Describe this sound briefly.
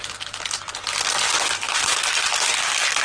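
Clear plastic wrapping crinkling and rustling as hands work it along a rolled canvas.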